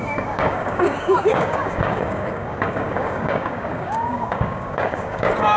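Fireworks and firecrackers going off: about seven sharp bangs at uneven intervals.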